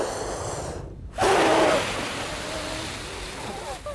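A breath drawn in, then, about one and a half seconds in, a long, steady blow of air through open lips held against a hanging sheet of newspaper: a breath-control exercise for a wind player, loudest at the start and slowly fading as the air runs out.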